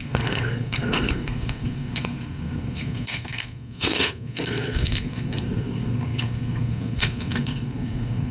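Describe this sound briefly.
Hand snips cutting through a small plastic model chassis: a few sharp snaps scattered through.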